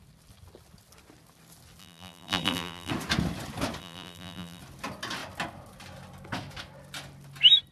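Sheep crowding into a yard pen: from about two and a half seconds in, a run of irregular knocks and clatters as hooves and bodies hit the ground and the timber and iron rails. Near the end there is a single short, high, rising chirp.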